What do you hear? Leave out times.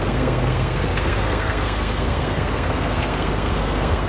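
Stream water rushing steadily over a small concrete weir and down its spillway, a loud, even rush. Underneath runs a low, steady hum from the excavator's engine idling, with a few faint scrapes of a rake on the concrete.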